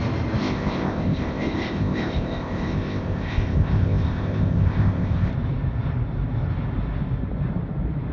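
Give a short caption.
Boeing 767-400ER's two General Electric CF6-80C2 turbofans at takeoff climb power as the airliner passes overhead.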